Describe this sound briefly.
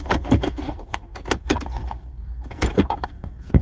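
Irregular plastic clicks and knocks from a Kia New Morning's heater mode-door lever linkage being worked by hand, the airflow-direction lever now moving freely after being re-hooked.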